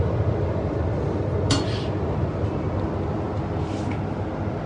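A spatula clinking against a frying pan twice, once about two seconds in and again near the end, over a steady low background hum.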